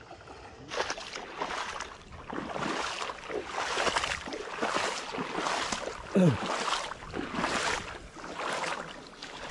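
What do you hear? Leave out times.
Shallow water splashing and sloshing in repeated swells around a wading angler's legs.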